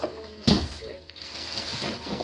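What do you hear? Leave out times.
A clay-trimming turning tool scraping against the plastic rim of a potter's wheel tray.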